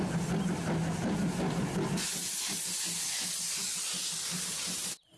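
Steam locomotive running with a rhythmic rumble, then a loud hiss of steam from about two seconds in that cuts off suddenly near the end.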